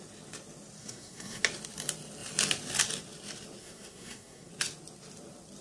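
Masking tape being peeled off the edges of a watercolor sketchbook page in short crackling tugs, with several quick rips, the sharpest about two and a half seconds in and again near the end.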